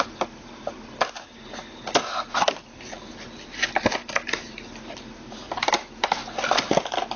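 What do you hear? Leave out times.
Plastic shrink wrap crinkling and crackling as a sealed hobby box of trading cards is torn open by hand.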